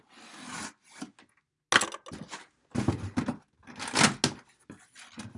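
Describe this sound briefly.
A cardboard shipping box being cut and torn open with a folding pocket knife: packing tape ripping, cardboard scraping and rustling, and several sharp knocks.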